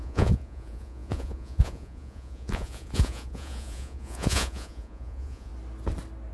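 Phone microphone handling noise: about seven sharp knocks and rustles as the phone is moved and rubbed against fabric, stopping a little after six seconds in, over a steady low hum.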